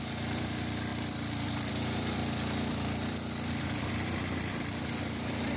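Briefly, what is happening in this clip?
Small petrol-engine abrasive rail cutter running at speed, its cut-off disc grinding through a steel rail with a steady engine drone and a harsh hiss of metal being cut.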